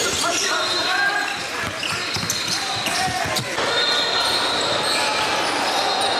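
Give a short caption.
A basketball dribbling and bouncing on a hardwood gym floor, with indistinct voices and shouts echoing through a large hall.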